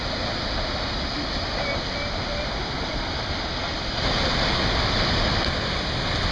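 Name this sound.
waterfall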